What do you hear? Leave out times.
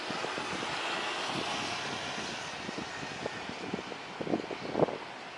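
Distant jet engines of a Citilink Airbus A320 running as it rolls along the runway.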